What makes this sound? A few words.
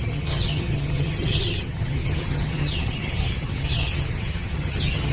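hand in sand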